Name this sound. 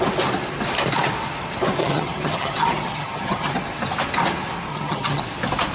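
packaging machine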